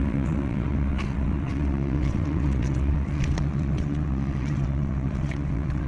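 Piston-engined stunt planes droning overhead at a distance, a steady low engine rumble mixed with wind noise.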